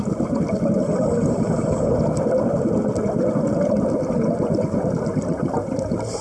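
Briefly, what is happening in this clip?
Scuba diver breathing through a regulator underwater.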